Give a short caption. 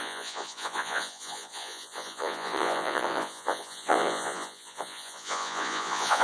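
Garden hose jet spraying into a shallow plastic kiddy pool while two dogs bite at the stream and splash in the water, giving a steady rush of spray broken by uneven splashes.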